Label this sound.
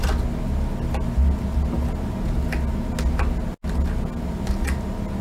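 trading cards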